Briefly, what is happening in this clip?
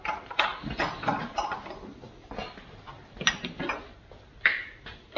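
Irregular clicks and light knocks of a plastic oil jug with a pour spout being picked up and handled while engine oil is topped up.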